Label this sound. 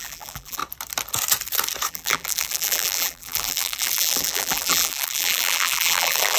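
wrapping paper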